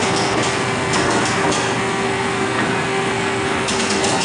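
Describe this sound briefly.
Nardini 20 x 120 engine lathe humming steadily.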